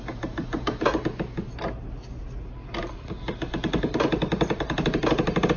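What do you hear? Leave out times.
Hand-cranked Marcato Atlas 150 pasta machine rolling a sheet of dough: a few scattered clicks.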